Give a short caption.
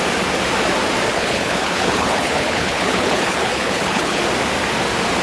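Steady rush of churning water in an indoor dragon boat paddling tank as the crew paddles hard.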